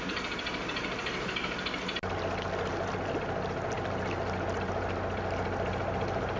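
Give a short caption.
Narrowboat's diesel engine running steadily under way, with water churning and splashing.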